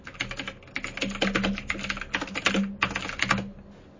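Rapid keystrokes on a computer keyboard, a quick run of clicks typing a command that stops shortly before the end.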